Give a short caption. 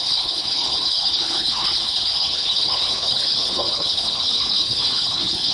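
Steady, high-pitched chorus of night insects, with faint, distant coyotes howling and yipping underneath.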